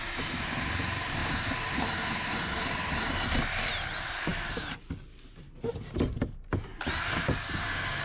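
Cordless drill spinning a wire wheel brush against an old rubber windshield gasket, scrubbing off old sealant, with a steady high motor whine. The whine dips and the drill stops about five seconds in, a few knocks and clicks follow, and the drill starts again about two seconds later.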